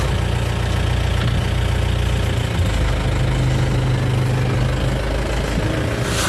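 A vehicle engine idling steadily, an even low hum.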